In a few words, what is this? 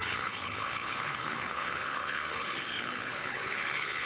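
motorcycle engine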